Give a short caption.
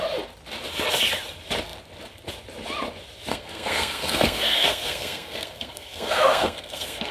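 Nylon fabric rustling and crinkling in irregular bursts as a dog agility tunnel is stuffed into its nylon carry bag.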